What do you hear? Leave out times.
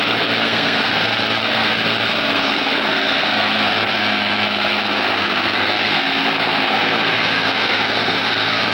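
International Harvester farm tractor's engine running flat out under heavy load as it drags a weight-transfer pulling sled down the track.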